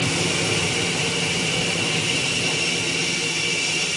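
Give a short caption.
F-15E Strike Eagle's twin jet engines at taxi power: a high whine over a rumble, growing steadily fainter as the jet taxis away.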